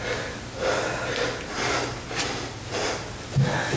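Heavy breathing of people straining through bicycle crunches: short, forced breaths about twice a second. A brief low thump comes near the end.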